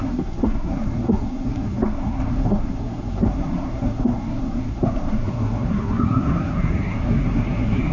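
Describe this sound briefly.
Tesla Model S 85 drive unit heard from inside the cabin as the car pulls away and speeds up: a whine that climbs steadily in pitch over a growing rumble.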